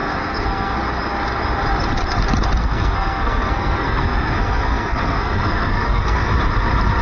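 Racing kart engine running hard from on board, its pitch climbing slowly as the kart accelerates out of a corner, with wind rumbling on the microphone. It gets louder about one and a half seconds in.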